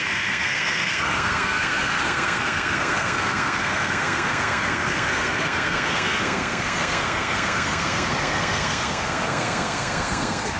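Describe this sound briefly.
Jet airliner engines running close by as a Boeing 737 taxis past: a steady high whine over a rushing noise.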